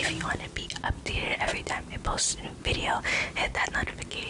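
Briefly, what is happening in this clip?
A woman whispering close to the microphone, with scattered soft clicks.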